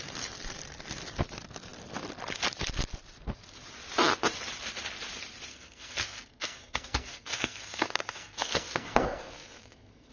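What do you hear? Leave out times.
Inflated plastic air-cushion packing film crinkling and crackling as it is grabbed and handled. The crinkling is irregular.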